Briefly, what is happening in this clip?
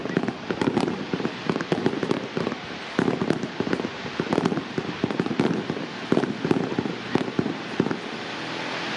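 Fireworks display.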